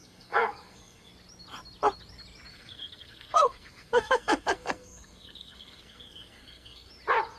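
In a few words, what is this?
dog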